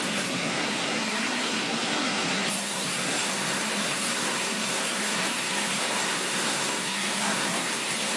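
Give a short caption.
Sawmill cutting a granadillo log: a steady, loud noise of the saw running through the hardwood. Its high hiss drops away briefly a few times.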